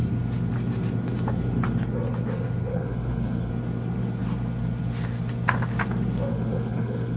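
Paper pages of a softcover book being turned by hand: a few short rustles and crisp clicks, the most distinct pair about five and a half seconds in, over a steady low hum.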